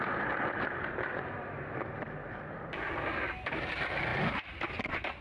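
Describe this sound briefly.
Skateboard wheels rolling on concrete pavement, with several sharp clacks of the board hitting the ground.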